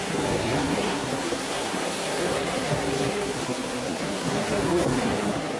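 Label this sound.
ocean waves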